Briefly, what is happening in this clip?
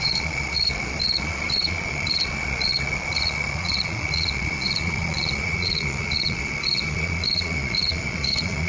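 Night insects calling.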